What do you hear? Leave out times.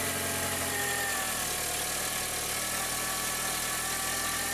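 A 2004 VW Jetta's 2.0-litre gas four-cylinder (BBW) starts at once and settles into a steady idle, with a thin whine over the engine note. It is running on a newly fitted fuel pump, which the mechanic takes to have cured its fuel-starved lean misfires.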